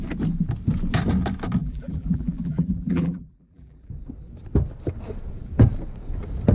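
Knocks and clunks of gear being handled in a flat-bottom boat, over a low steady hum that cuts off abruptly about three seconds in.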